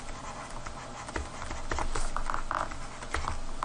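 Stylus scratching and tapping on a graphics tablet while letters are hand-written: a run of short scratchy strokes and light clicks.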